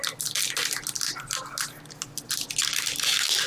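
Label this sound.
foil wrapper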